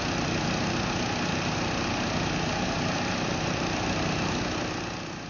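Small gasoline engine of a portable water pump running steadily at constant speed while it pumps floodwater out; the sound drops briefly near the end, then comes back.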